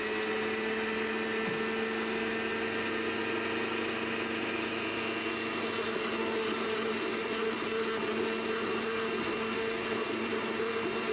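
Electric countertop blender running steadily at speed, grinding dry sesame seeds to a fine powder.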